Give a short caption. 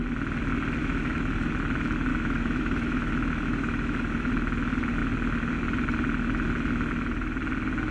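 Single-engine light aircraft's piston engine and propeller heard from inside the cockpit during takeoff and climb-out, a loud continuous drone.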